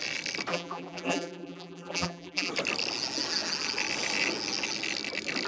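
A fishing reel's drag buzzes steadily as a big fish strips line against it. The buzz starts about two and a half seconds in, over wind and water noise.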